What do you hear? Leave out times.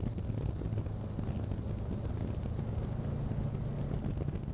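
Motorcycle engine running at a steady road speed with wind noise on the microphone; the engine pitch shifts a little a few times as the throttle changes.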